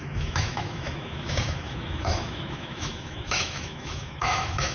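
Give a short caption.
A spoon stirring chopped pineapple salad in a bowl, knocking and clinking against the bowl's rim and sides at irregular moments, with softer scraping of the wet fruit in between.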